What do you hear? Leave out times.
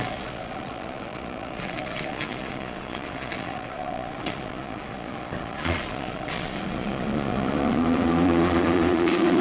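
Heil automated side-loader garbage truck idling.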